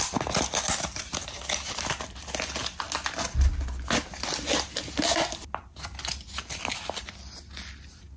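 Thin plastic food packaging crinkling and tearing as a vacuum-sealed pouch is pulled open by hand: dense sharp crackles for about six seconds, then softer rustling.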